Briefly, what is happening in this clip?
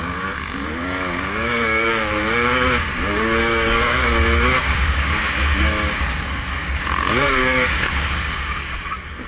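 Dirt bike engine ridden hard round a motocross track, heard close up from on board: the revs climb and drop again and again as the rider works the throttle and gears, with brief lulls when the throttle is shut. Wind rush on the microphone underneath.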